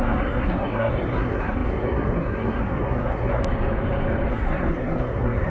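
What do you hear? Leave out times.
Steady low rumble of outdoor city ambience, with a constant mid-pitched hum running through it.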